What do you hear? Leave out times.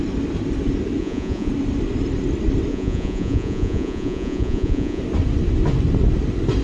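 Passenger train coaches rumbling along the track, heard from on board at an open door.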